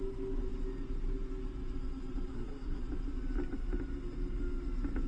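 Claas Axion 850 tractor's six-cylinder diesel engine running steadily while towing a slurry tanker, with a faint high whine and a few light clicks and rattles.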